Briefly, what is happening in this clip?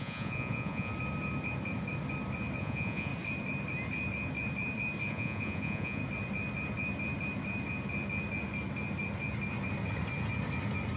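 Two GE U20C diesel-electric locomotives moving slowly with a heavy train: V12 diesel engines running under load with a steady high whine over them.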